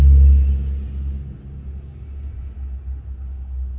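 A steady low rumble, loud for about the first second and then falling to a lower level that holds.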